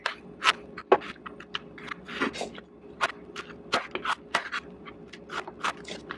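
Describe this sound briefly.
Chef's knife cutting Brussels sprouts in half on a bamboo cutting board: an irregular series of sharp chops.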